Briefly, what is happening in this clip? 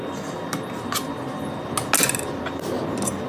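Santoku knife chopping fresh cilantro on a wooden cutting board.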